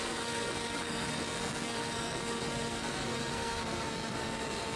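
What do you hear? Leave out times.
Electric motor and pusher propeller of an Easystar 2 RC foam plane heard from its onboard camera: a few faint knocks.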